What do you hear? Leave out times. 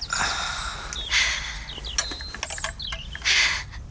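Bedclothes rustling and a breakfast tray and coffee cup being handled on a bed: a string of short soft rustles and a few small clicks over a steady low hum.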